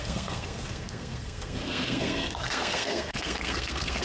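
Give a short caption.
A metal ladle scooping and pouring liquid in a large metal pot of rice cooking over an open fire.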